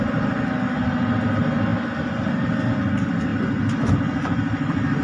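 Honda CR-V's 2.4-litre four-cylinder engine idling steadily. There is a brief click about four seconds in as the driver's door is opened.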